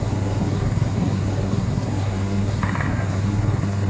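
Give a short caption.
An engine running steadily at one pitch, with many short, high bird chirps over it throughout.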